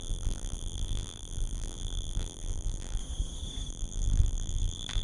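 Crickets and other insects trilling steadily in several high pitches, over uneven low rumbling and scuffing close to the microphone, with a faint click about five seconds in.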